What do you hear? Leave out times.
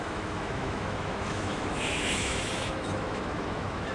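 Balloon double-deck electric tram running past at close range.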